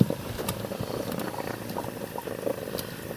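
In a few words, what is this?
cat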